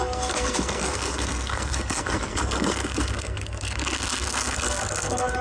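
Thin clear plastic packet of buttons crinkling as it is handled, with scattered small sharp clicks.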